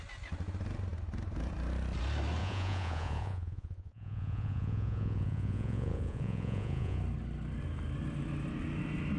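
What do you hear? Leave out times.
Single-cylinder dual-sport motorcycle engine running and changing revs while riding a loose gravel track, with wind and road noise.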